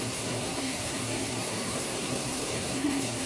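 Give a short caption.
Meat and vegetables sizzling steadily on a teppanyaki griddle.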